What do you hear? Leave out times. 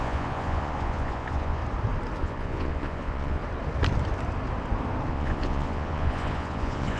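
Steady city street noise heard while riding along a road: a low rumble of wind on the microphone and road noise, with a few brief sharp clicks.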